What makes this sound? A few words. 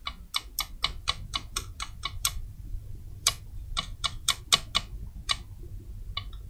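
soldering iron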